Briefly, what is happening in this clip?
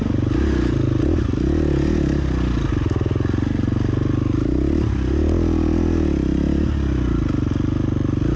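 Off-road dirt bike engine running at low to moderate revs over rocky ground, the revs rising and falling continually as the throttle is worked.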